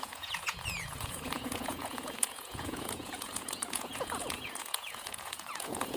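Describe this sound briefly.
Rose-ringed parakeets feeding on scattered grain: a dense patter of small clicks from beaks picking and cracking seeds on the ground, with a few short calls and several louder sudden sounds.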